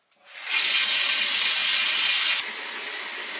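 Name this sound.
water tap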